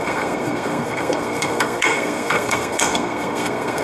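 A few light clicks and taps from hands and tools working on a cassette deck, the two sharpest about one and a half and two and a half seconds in.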